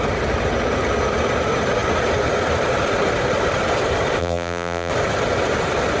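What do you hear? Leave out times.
Vevor 5 kW diesel air heater running steadily.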